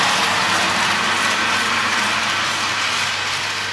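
Model railway train running along the track, its rumble and rail clatter fading steadily as it moves away, with a low steady hum underneath.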